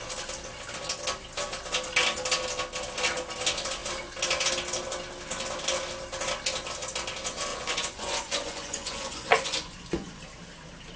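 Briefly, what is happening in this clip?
Kitchen faucet running into a stainless steel sink while water poured from a large plastic cup splashes over hair, an even hiss with spattering.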